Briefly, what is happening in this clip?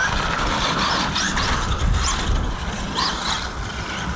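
Traxxas Bandito RC buggy's brushless motor and drivetrain whining, rising and falling in pitch as it is driven over rough ground, with scattered clicks and rattles.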